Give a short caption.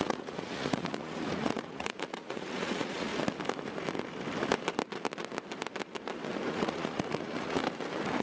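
Many fireworks and firecrackers going off at once: a dense, unbroken crackle of pops and bangs.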